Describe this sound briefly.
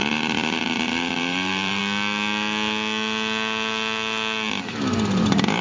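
Engine of a large-scale radio-controlled model biplane running on the ground.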